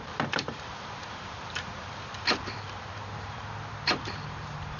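Hard plastic door-trim parts clicking and tapping as they are handled and pried with a screwdriver: about six short sharp clicks spread out, the loudest two in quick succession about half a second in, over a faint steady low hum.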